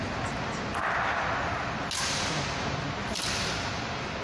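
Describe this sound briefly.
Rifle drill by a ceremonial honor guard.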